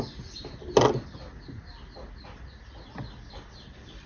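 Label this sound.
phone keypad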